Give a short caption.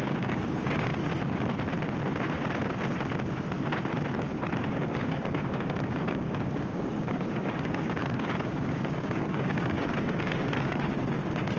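Steady wind noise buffeting the microphone of a moving motorcycle, with the vehicle's running noise underneath.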